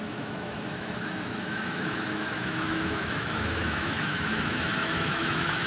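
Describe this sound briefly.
Two N scale model trains running on the layout.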